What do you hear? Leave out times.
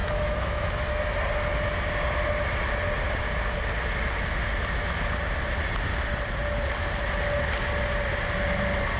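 Steady road noise of a vehicle moving at speed: a constant low rumble with a steady mid-pitched whine over it.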